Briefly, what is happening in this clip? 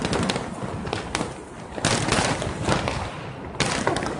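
Fireworks display: aerial shells bursting one after another in a dense run of bangs, with no pause.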